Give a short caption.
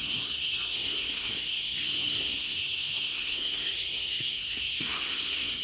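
Cicadas singing: a steady, high, even hiss. A few short low calls and faint knocks come through it now and then.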